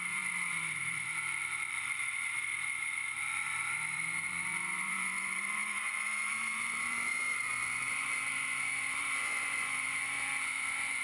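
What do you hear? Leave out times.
Kawasaki Z750's inline-four engine running hard at high revs over heavy wind and road noise, recorded right beside the engine cases.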